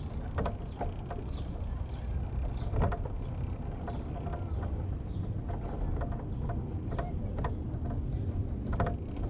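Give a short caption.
Bicycle riding over paving stones, heard from a camera mounted on the bike: a steady low wind rumble on the microphone with frequent small clicks and rattles.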